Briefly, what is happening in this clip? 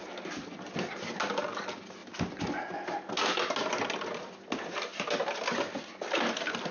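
Empty plastic water bottle crinkling and clattering on a hardwood floor as a puppy plays with it, with scattered sharp knocks.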